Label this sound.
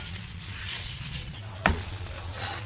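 sizzling water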